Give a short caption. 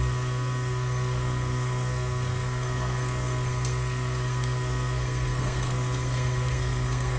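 Water sloshing and churning as densely stocked tilapia crowd at the surface of the pond, over a steady electric motor hum.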